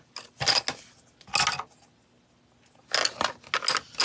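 Wooden coloured pencils knocking and clicking against each other and the table as they are put down and sorted through. There are a few separate knocks, then a quicker run of clicks near the end.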